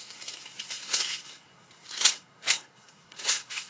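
A paper envelope being opened and the letter unfolded by hand: a run of short, crisp paper crackles and rustles, the sharpest a little past the middle.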